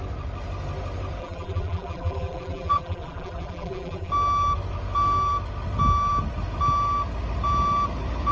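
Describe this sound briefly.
International T444E 7.3-litre V8 diesel in a 1995 International 4700 truck, running.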